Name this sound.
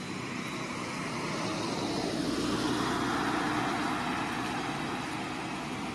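engine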